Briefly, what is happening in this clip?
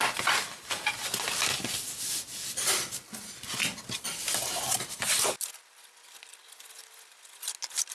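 Thin paperboard cookie box handled and pulled open along its folds and seams: repeated rustling, scraping and short tearing sounds of card.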